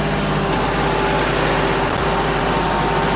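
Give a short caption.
Kioti NS6010 compact tractor's diesel engine running steadily under load as it drives and works the grapple loader.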